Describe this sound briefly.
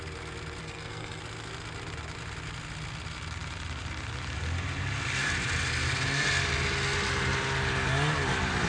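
Snowmobile engines running over snow.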